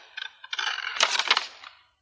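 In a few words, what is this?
paper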